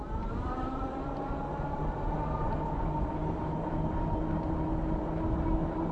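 Ariel Rider Grizzly e-bike's hub motors whining as the bike picks up speed, the pitch rising over the first two seconds or so and then holding steady, over a low rumble.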